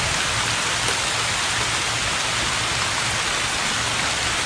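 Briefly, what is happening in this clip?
Heavy rain falling steadily on flooded ground and standing water.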